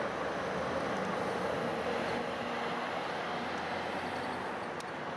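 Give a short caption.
Steady road traffic and construction-site noise: cars and trucks passing on a busy multi-lane road while heavy machinery works.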